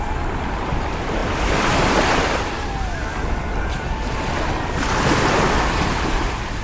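Small waves breaking and washing up a sandy shore, the hiss of surf swelling every few seconds, with wind buffeting the microphone underneath.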